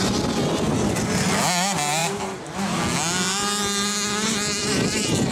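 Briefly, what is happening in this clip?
Several 65cc two-stroke motocross bikes racing together, their engines revving up and dropping back over and over, with the pitches overlapping.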